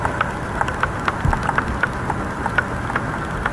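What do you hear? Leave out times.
Maltese puppies shuffling on a pet sheet: faint, scattered clicks and rustles.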